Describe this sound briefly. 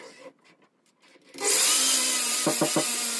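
Sliding mitre saw cutting through an oak board: a few wooden knocks as the board is positioned.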